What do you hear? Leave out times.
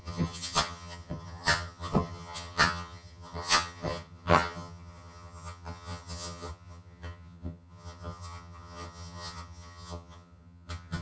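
Plastic wrapping being torn and crinkled off a sealed hockey card box, with the cardboard box and its lid handled.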